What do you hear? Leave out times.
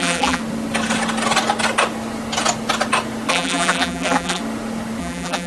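Typing on a laptop keyboard: quick, uneven key clicks with short pauses, over a faint steady hum.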